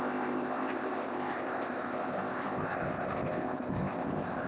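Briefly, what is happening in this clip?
A helicopter close by on the pad with its rotor turning, running loud and steady.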